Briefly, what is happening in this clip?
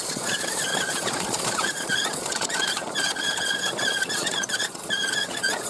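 1/10-scale Axial SCX10 RC truck driving over dirt: its electric motor and gears give a high whine that wavers with the throttle, over a constant rattle of the chassis and gravel.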